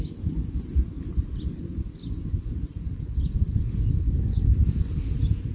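A cast net with a weighted lead line hits the water near the end, a loud rushing splash about a second long. Before it there is only a steady low rumble and faint short chirps.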